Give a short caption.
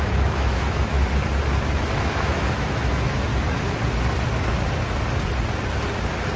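Kovea butane canister camping stove burning with a steady hiss under an aluminium moka pot while the coffee brews up, over a low steady rumble.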